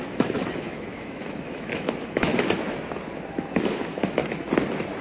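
Fireworks and firecrackers going off all around: a constant din of distant bangs and crackle, with several sharper, louder reports scattered through it.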